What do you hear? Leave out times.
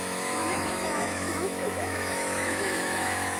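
Small two-stroke engine of a backpack power sprayer running steadily.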